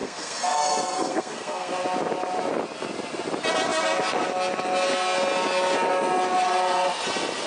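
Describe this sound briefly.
Lorry air horns sounding as trucks drive past.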